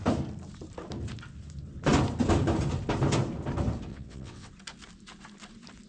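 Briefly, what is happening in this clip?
A series of heavy thuds and knocks at uneven intervals, some in quick clusters, as of something being struck or dropped.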